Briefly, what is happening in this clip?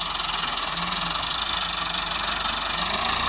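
Massey Ferguson 385 tractor's four-cylinder diesel engine running steadily under load while pulling a rear-mounted implement through loose soil. The engine note swells and eases several times as the load changes.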